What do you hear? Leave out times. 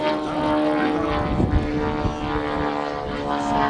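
Large radio-controlled aerobatic biplane in flight: its engine and propeller drone steadily, one pitched note with many overtones.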